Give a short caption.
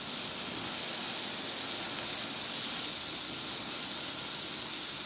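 Wind rushing over a helmet-mounted action camera's microphone on a moving motorcycle: a loud, steady hiss with a high whistle, and the motorcycle's engine running underneath.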